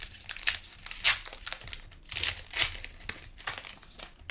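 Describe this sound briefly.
Hockey trading cards and pack wrappers being handled on a table.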